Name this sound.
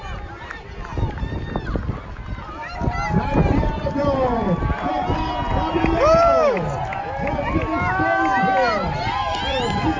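crowd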